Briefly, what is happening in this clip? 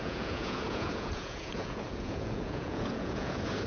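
Sea surf washing against the shore with steady wind rumbling on the microphone.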